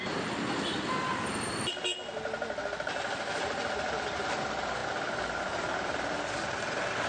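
Street traffic noise with vehicles running past, changing abruptly about one and a half seconds in to a different traffic noise with a steady engine-like hum.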